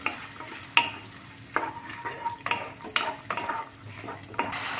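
Wooden spatula stirring in a kadhai of nuts and dal tempered in ghee, with several separate scrapes and knocks against the pan. Under it a soft sizzle of the tempering with lemon juice just added, growing louder near the end.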